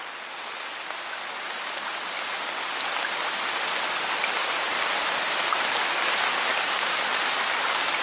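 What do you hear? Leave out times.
Steady hiss of falling water like rain, with scattered sharp drip ticks.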